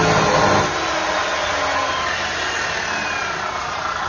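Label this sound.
angle grinder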